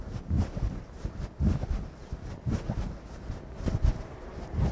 berlin: maybachufer - walking the bags: walking bag #0015 by walking hensch
walking the bags
Berlin, Germany, 1 July